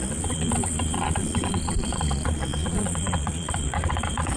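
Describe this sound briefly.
Lull in a fireworks display: faint murmur of distant voices with many small scattered clicks and crackles, and no big bangs.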